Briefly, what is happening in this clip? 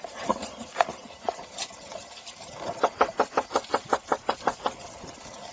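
Footsteps.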